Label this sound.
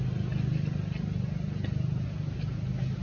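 motor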